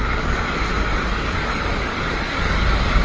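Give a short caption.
Wind buffeting the microphone of a moving motorcycle, a heavy uneven rumble over steady engine and road noise.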